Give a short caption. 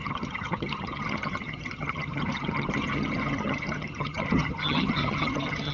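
Water trickling and splashing around a kayak being paddled, with two low thumps.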